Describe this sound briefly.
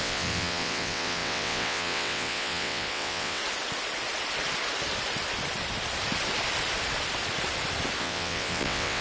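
Small lake waves breaking and washing up on a sandy beach.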